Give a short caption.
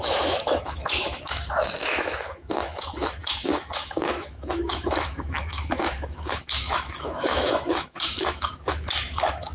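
Close-miked mouth sounds of eating chicken curry and barley dhido by hand: irregular chewing, crunching and wet smacks.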